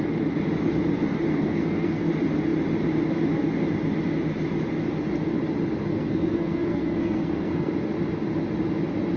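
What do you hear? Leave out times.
Steady cabin noise inside a Boeing 737-800 on the ground: the even hum of its CFM56 engines at idle and the air-conditioning, heard from a rear window seat.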